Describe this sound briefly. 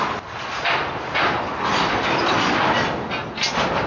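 Freight car couplers banging and clanking as slack runs in and out along a moving train: a string of sharp bangs and heavier booms over the low rumble of rolling wheels.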